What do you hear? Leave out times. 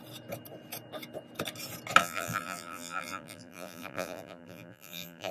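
Wooden spatula stirring and pushing lumps of jaggery around in water in a stainless steel pan: irregular light knocks and scrapes of wood and hard lumps against the metal.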